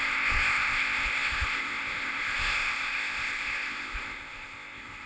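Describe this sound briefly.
Skis hissing and scraping over hard-packed snow at racing speed, with wind buffeting the microphone; the hiss swells and eases with the turns.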